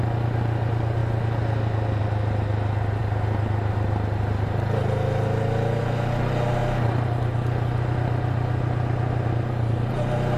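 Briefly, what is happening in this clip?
Honda Rebel 500's parallel-twin engine running steadily while the motorcycle cruises.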